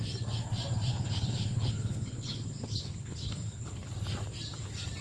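Insects chirping faintly outdoors, a steady pulsing call of about four pulses a second.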